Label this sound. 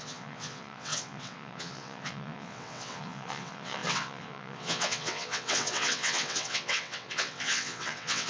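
card pack wrapper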